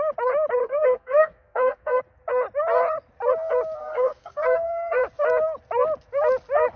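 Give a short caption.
A pack of rabbit hounds baying on a trail: rapid, repeated bawls with no let-up, at least two dogs' voices overlapping in places.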